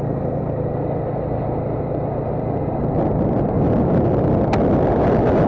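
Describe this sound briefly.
Motorcycle engine running steadily on the move, with a low hum.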